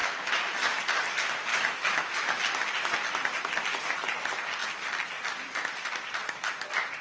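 Large audience applauding, a dense steady patter of many hands clapping that eases off near the end.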